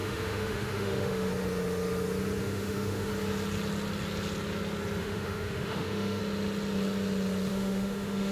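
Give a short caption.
Liebherr 952 hydraulic excavator's diesel engine running steadily at working speed, its pitch dipping briefly several times as the hydraulics take load while it digs and swings.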